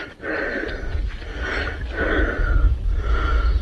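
A man breathing heavily, about four breaths in a row, close to the microphone.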